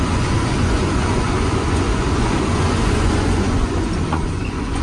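Heavy lorry driving at speed, heard from inside the cab: a steady low diesel engine drone under a haze of road and wind noise.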